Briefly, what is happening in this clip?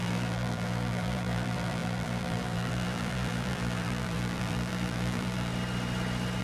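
Naturally aspirated four-cylinder diesel engine of a 30 kW standby generator running steadily at governed speed, a constant low drone with no change in pitch or level. It is carrying the load of the greenhouse heater blower motors.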